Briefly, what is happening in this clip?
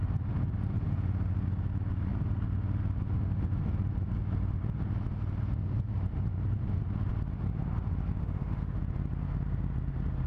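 Triumph Thunderbird Storm's parallel-twin engine running at a steady highway cruise, heard from the riding position with wind rush over the microphone.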